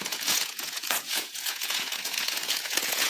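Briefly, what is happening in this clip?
Clear plastic packaging crinkling and rustling as hands unwrap a diamond-painting accessory pack and handle small plastic bags of drills.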